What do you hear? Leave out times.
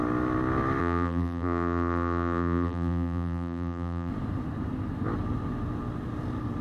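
Yamaha Sniper 150's single-cylinder four-stroke engine revving up under acceleration.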